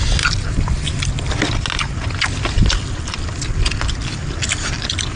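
People eating grilled fish and rice with their hands close to the microphone: wet chewing and lip smacks with many short scattered clicks, over a steady low rumble.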